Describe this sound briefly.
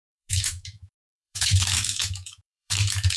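Foil booster-pack wrapper crinkling and tearing as it is pulled open by hand, in four short bursts. The later bursts are longer, and each comes with a dull handling thump.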